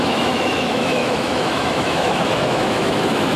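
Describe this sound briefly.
Freight train of autorack cars rolling past close by.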